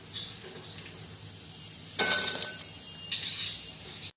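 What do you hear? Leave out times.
Steel spoon clinking against a steel pot while fried gulgule are turned in sugar syrup.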